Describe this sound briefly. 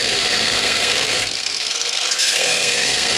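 Cordless grinder with a cutting disc cutting through the car's steel frame rail: a loud, continuous grinding.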